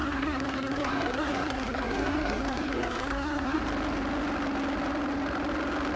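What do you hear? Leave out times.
A vehicle engine idling steadily close by, a constant hum over a deep rumble.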